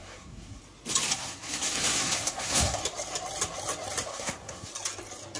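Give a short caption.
Wire whisk stirring semolina into hot milk in a stainless-steel saucepan.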